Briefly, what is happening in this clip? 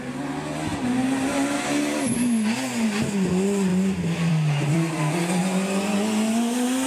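Rally cars' engines at full throttle through tight hairpin bends. The engine note climbs and drops back again and again as the drivers rev through the gears, lift and brake for the corners.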